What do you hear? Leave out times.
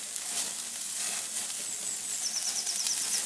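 Burgers and sausages sizzling on a charcoal kettle barbecue, a steady hiss with fat crackling over the hot coals.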